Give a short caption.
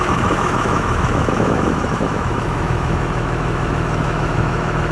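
2003 DeepRock DR-150 drill rig's engine running steadily at idle.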